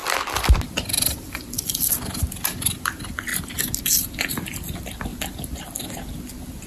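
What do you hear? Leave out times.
A cat chewing and crunching a treat close to the microphone, with a low steady purr underneath.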